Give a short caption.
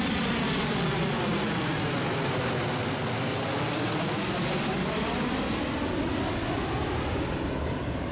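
Boeing 737 jetliner on final approach with its gear down, passing low overhead on its engines.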